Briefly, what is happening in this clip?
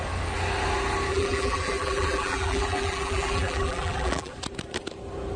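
Steady drone of a diesel engine-driven welding machine running, a constant hum over a low rumble.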